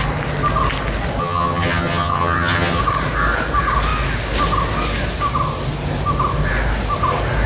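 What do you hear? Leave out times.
A bird calling from the trees.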